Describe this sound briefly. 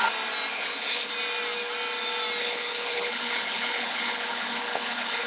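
Bandsaw running and cutting through aluminum angle stock: a steady whine from the machine with the blade scraping through the metal.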